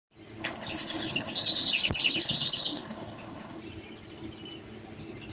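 Small birds chirping in quick runs of short, high notes, busiest in the first three seconds and fading to a few faint calls later. A single sharp click about two seconds in stands out above them.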